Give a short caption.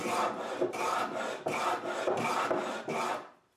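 Shoulder plane shaving a wooden edge in repeated strokes, trimming a little more off so the piece fits.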